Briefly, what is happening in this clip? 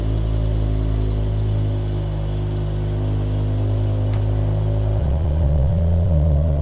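BMW M6's 5.0-litre V10 idling on its stock exhaust just after start-up.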